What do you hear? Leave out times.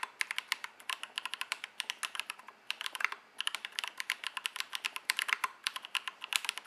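Continuous typing on a Matrix Noah V2 mechanical keyboard with lubed Drop Holy Panda V2 tactile switches, a 1.5 mm aluminium plate and PBT keycaps: a quick, even run of key clacks broken by a few short pauses.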